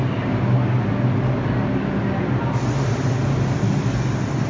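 R62A subway train standing in a station, with a steady low hum and noise. About three seconds in, a high hiss joins it.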